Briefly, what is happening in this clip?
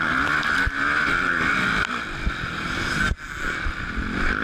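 Motocross bike engine ridden hard, revving up and falling back again and again as the rider works the throttle through the track, with the odd knock from bumps.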